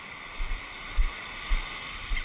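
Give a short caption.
A person falling off a rock ledge into the sea.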